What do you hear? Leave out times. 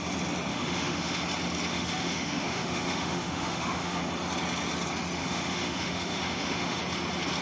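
Trailer-mounted wood chipper running steadily at working speed while it chips branches and blows the chips into a truck body, a constant engine note under an even rushing noise.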